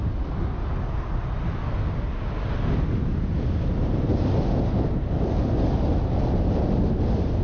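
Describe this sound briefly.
Steady rumbling wind noise on the microphone, mixed with the road noise of a car driving.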